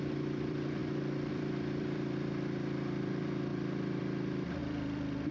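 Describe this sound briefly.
Ducati Panigale V2's L-twin engine through an Akrapovic exhaust, running steadily under way, with a few brief dips and steps in engine speed.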